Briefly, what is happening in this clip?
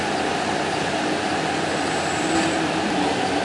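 Diesel engines of a self-propelled modular transporter's power pack units running steadily: a dense mechanical drone whose low tones waver slowly in pitch.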